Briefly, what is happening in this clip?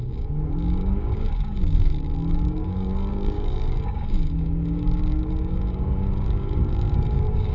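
Renault Mégane R.S. 275 Trophy's turbocharged 2.0-litre four-cylinder engine under full-throttle acceleration, heard from inside the cabin: the engine note climbs steadily in pitch, drops back at each of several upshifts, and each gear runs longer than the last. Road and wind rumble grow louder as the speed rises.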